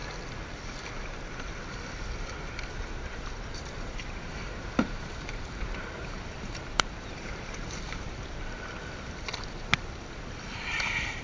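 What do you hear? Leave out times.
Paddling a sit-on-top kayak through choppy water: steady splashing of the paddle blades and chop against the plastic hull, with a few sharp knocks.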